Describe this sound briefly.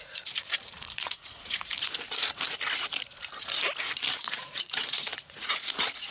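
Bangles jingling and clinking on the wrists of hands cutting raw chicken on a boti blade, with scattered light knocks and clicks from the cutting.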